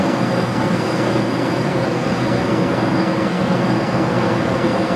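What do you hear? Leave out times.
Multirotor micro aerial vehicle's propellers and motors running steadily in flight: a dense, even drone of stacked rotor tones over rushing air, with a thin high whine above it.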